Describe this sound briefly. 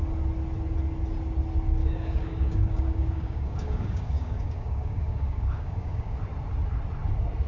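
Running noise of an Inter7City HST heard inside a Mark 3 passenger coach: a steady low rumble from the wheels and track.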